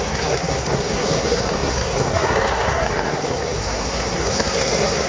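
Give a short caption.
Boeing Stearman biplane's radial engine running steadily in cruise flight, heard from the open cockpit with heavy wind rush over the microphone.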